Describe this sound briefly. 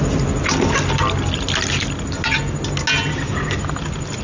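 Water pouring and sloshing in a stainless steel bowl as hands squeeze wet flour in it.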